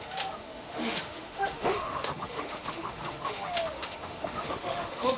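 Burning straw crackling and snapping in a wooden barn loft, with short pitched calls or cries scattered through it.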